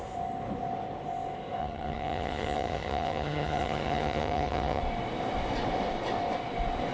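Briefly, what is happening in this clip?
Japanese level-crossing warning bell ringing steadily while a long orange-and-green-striped commuter train passes over the crossing.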